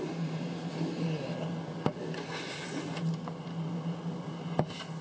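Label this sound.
mechanical hum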